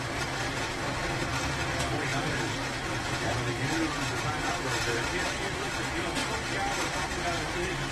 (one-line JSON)
{"title": "Qualla Dr. Boulder CO - TeaTime!", "date": "2013-02-03 19:09:00", "latitude": "39.99", "longitude": "-105.23", "altitude": "1624", "timezone": "America/Denver"}